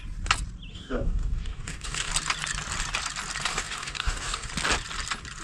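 A child's small bicycle being pushed over stony dirt ground, clicking and rattling in a quick, irregular run of ticks.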